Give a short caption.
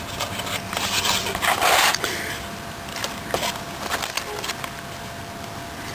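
Handling noise from a plastic crystal radio set and its wires being moved about in a cardboard box.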